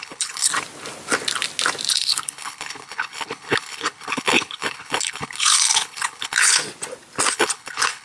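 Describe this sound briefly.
Close-miked eating sounds: chewing and crisp crunches of a spicy papaya salad meal, in scattered short bites.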